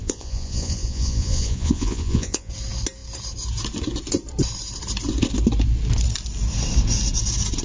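Sawdust poured off a sheet of card into a rusty metal cooking pot, followed by card scraping and rustling against the pot's rim as the lid is handled. A few sharp metal clicks stand out, the clearest two about three seconds apart.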